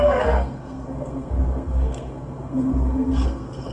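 A rooster's crow ends in the first half-second, its held note falling away. Then there are faint sounds of people eating at a table: soft low thumps every second or so and a few light clicks.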